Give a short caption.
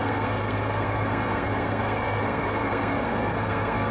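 Concrete pump truck's diesel engine running steadily.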